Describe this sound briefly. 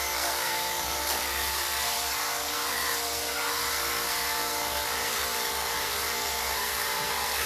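Corded electric dog grooming clippers running steadily with an even hum as they clip a dog's body coat.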